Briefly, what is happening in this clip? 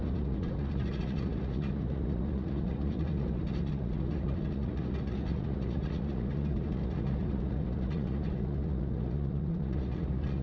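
Electric rack-railway train of the Schynige Platte Railway running steadily downhill, heard from the driver's cab: a constant hum from the drive over a low rumble, with occasional clicks from the wheels and track.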